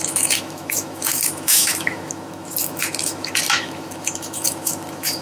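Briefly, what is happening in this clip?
Kitchen scissors snipping through the shell of cooked mantis shrimp in a run of crisp, irregular cuts.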